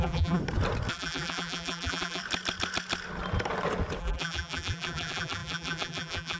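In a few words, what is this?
paintball marker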